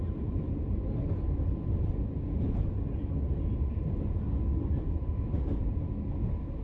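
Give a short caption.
Tram running along its tracks, heard from inside the car: a steady low rumble with a faint steady whine and a few sharp clicks of the wheels on the rails.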